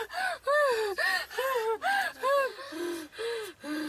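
A woman's rhythmic voiced gasps, about two a second, each rising and falling in pitch, as in a feigned spirit-possession fit. Over the last second or so they turn lower and quieter.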